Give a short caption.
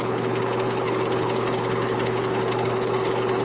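Airbrush compressor running with a steady hum.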